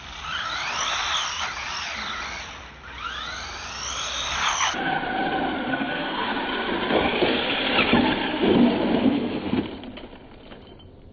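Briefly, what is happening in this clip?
WLtoys A979-B electric RC monster truck driving on concrete paving: its brushed electric motor whines, swooping up and down in pitch several times as it speeds up and slows.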